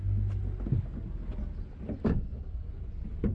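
Several knocks and bumps as people climb into the back seat of a car through its rear door, over a low steady rumble. The loudest knock comes about two seconds in.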